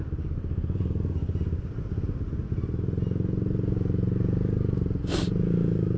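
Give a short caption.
Yamaha Vixion's single-cylinder four-stroke engine running at low revs in stop-and-go traffic, a steady low hum.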